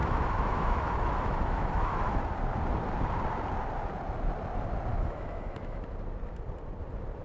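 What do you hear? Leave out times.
Rushing airflow and wind buffeting on a camera mounted on a rigid-wing hang glider's keel tube in gliding flight.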